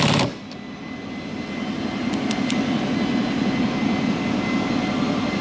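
A Milwaukee cordless impact driver hammering in a door-panel screw, cutting off suddenly about half a second in. A steady low rumble follows and slowly grows louder.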